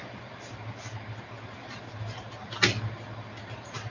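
A faint, slow, deep inhalation over a steady low hum, with one short click about three seconds in.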